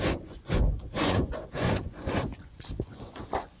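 Caravan window pane sliding out of its pivot track along the top of the frame, giving short rubbing scrapes about two a second, with a sharp click about three and a half seconds in.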